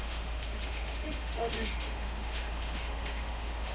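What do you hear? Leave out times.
Steady, loud rumbling noise with a deep low hum underneath, a few light clicks, and faint voices in the background.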